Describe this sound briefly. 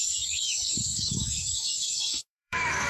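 High, rapid twittering chirps of swiftlets over a low rumble.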